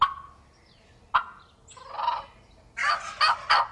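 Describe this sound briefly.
Turkey calling on a mouth call.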